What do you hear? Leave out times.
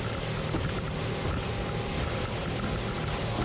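Small aluminium tinnie running at speed under outboard power: a steady motor drone mixed with water rushing and spraying off the hull, and wind buffeting the microphone.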